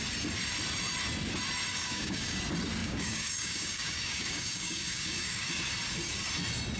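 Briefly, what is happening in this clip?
Freight train cars rolling past, steel wheels squealing against the rails with a clickety-clack over the rail joints.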